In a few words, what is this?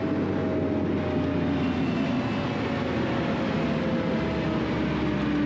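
combine harvester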